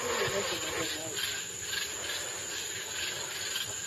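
Crickets chirping faintly at night in a steady rhythm, about two chirps a second. Low murmured voices can be heard during the first second or so.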